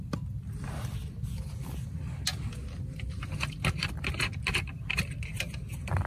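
Irregular light clicks and taps, scattered at first and bunching up from about two and a half seconds in, over a steady low rumble.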